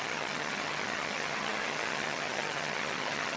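Steady rainfall, an even hiss that does not change.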